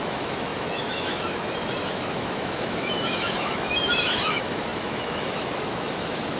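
Steady rushing noise with a few faint, high chirps in the middle, the loudest cluster a little past halfway.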